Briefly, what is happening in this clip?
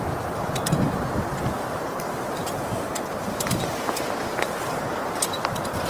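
Steady outdoor rushing noise, with scattered light clicks and scrapes of climbing hardware and boots on rock as a roped climber moves up a rock ridge.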